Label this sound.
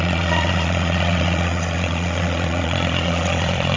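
tractor motor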